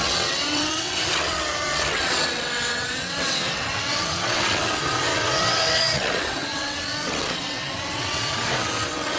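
Outrage Velocity 50 N2 nitro RC helicopter, its YS 56 glow engine and rotor blades running under hard load through 3D aerobatic flight. The engine and rotor pitch rises and falls over and over, every second or two, as it lifts off and flips.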